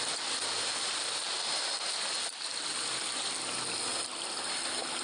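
Water rushing and splashing along a kayak's bow and paddle as it is paddled steadily, a continuous wash with a brief drop about two seconds in.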